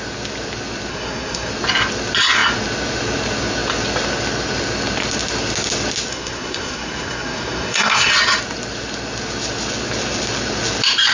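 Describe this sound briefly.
Metal spoon clinking and scraping as it scoops crab sauce onto an omelette.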